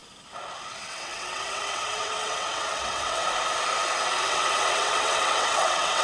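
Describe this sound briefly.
The sound decoder of a Brawa E95 06 model electric locomotive plays standstill locomotive sounds.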